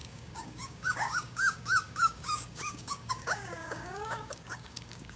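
Young puppies whining: a run of short high squeaks, about four a second, then a longer wavering whine. Soft wet clicks of lapping and smacking at mushy weaning gruel run underneath.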